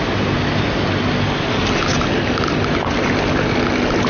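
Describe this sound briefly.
Steady low motor hum with a constant wash of churning water, from a pond aerator running.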